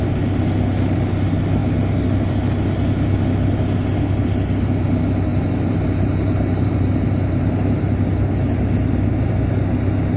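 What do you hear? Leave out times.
A boat engine running steadily, a constant low drone with a strong hum and no change in speed.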